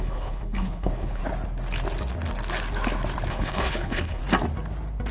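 Hands rummaging through a cardboard box of packed items: light rustling and crinkling with a few small knocks, over a steady low hum.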